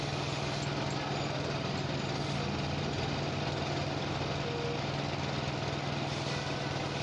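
A small engine running steadily with an even hum that does not change in pitch or loudness.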